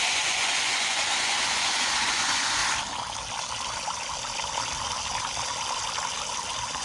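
Water from a garden hose nozzle splashing into a metal coffee can sunk into the lawn, filling it for a chinch bug flotation test. The steady spray drops noticeably in loudness about three seconds in, then builds a little near the end.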